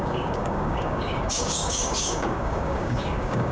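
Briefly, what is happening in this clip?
Plastic handling sounds as a Kenmore microwave's white plastic control-panel housing is fitted back onto the oven's metal front frame: light scraping and rubbing.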